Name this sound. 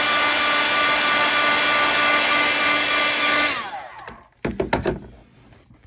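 heat gun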